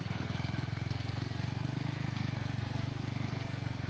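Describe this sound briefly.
Honda motorcycle engine running steadily at low road speed, heard close from the bike itself.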